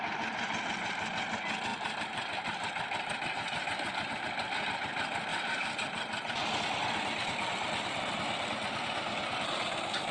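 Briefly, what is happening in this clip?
Two-wheel power tiller's single-cylinder diesel engine running steadily as the machine tills the soil.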